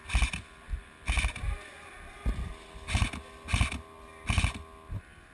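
Airsoft rifle firing in short bursts, about seven of them, roughly one a second, each a quick loud rattle.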